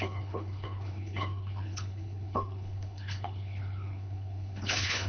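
Hands rubbing a spice marinade into a whole raw chicken: small wet squelches and drips, with a louder wet rustle near the end. A steady low hum runs underneath.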